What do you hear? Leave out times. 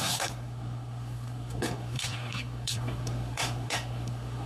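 Hammer gently tapping a screwdriver that pushes a coil spring down over the cast-in ridges of a Borg-Warner T90 transmission's cast-iron shift cover. About two dozen sharp metallic taps come at irregular spacing, some in quick runs, over a steady low hum.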